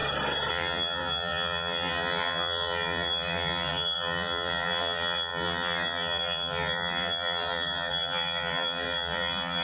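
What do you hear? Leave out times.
Borewell drilling rig running steadily while water gushes and splashes out of the top of the casing pipe: the newly drilled borewell has struck water and is yielding.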